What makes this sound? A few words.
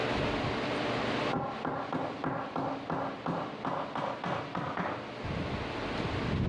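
circular saw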